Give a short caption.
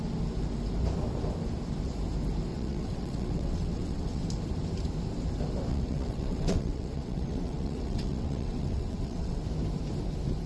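Heavy rain falling steadily, with the low rumble of the train's coaches rolling slowly out of the station, heard from an open coach doorway.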